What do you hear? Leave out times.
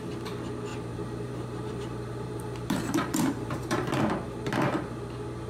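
Scissors cutting through layered cotton fabric: a few isolated snips.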